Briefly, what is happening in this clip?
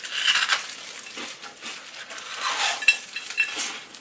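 Ice being bitten, cracked and crunched close to the mouth: a thin bowl-shaped shell of frozen ice breaking into pieces, with irregular sharp cracks and crunches throughout.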